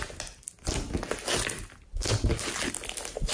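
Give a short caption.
Thick glossy slime with foam beads mixed in, squeezed, poked and stretched by hand: irregular bursts of sticky crackling and popping as air pockets burst.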